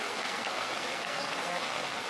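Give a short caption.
Chicken curry simmering in a large steel kadai over a wood fire. It makes a steady sizzling, bubbling hiss with scattered small pops.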